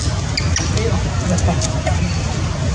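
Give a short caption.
A few short, high-pitched squeaks from a baby macaque.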